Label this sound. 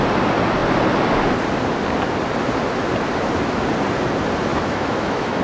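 river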